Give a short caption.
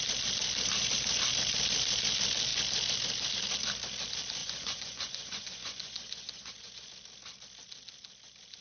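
Rapid, dense mechanical clicking like a teletype machine printing or punching tape.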